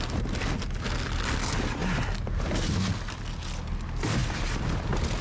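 Rubbish being rummaged through by gloved hands inside a dumpster: cardboard, plastic bags and bottles crackling and rustling, with many small knocks, over a steady low hum.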